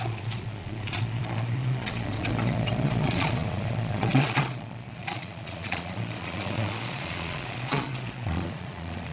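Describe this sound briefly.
Six-wheel dump truck's diesel engine running as the hydraulic hoist raises the bed and a load of soil and rocks slides out of the tailgate, with scattered clatters of falling stones.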